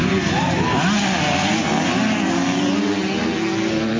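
Motocross dirt bike engines at high revs, the pitch dipping and rising about a second in, then running steadily.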